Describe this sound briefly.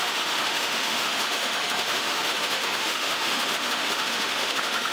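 Old three-phase electric machine with a gearbox running with a loud, steady whir, its speed adjuster being turned by hand while it runs.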